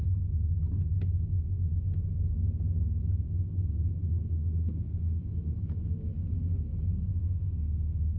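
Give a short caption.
A Holden VZ SS Ute's 5.7-litre V8 idling steadily, heard from inside the cabin.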